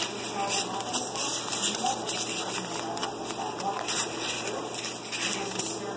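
Pokémon trading cards being slid and flipped through by hand: soft rustling with scattered light ticks of card stock rubbing and snapping against the other cards.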